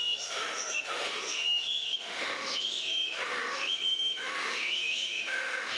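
Liquid nitrogen being drawn off from a dewar, hissing and sputtering in surges about once a second, with high squealing tones on top as it boils off.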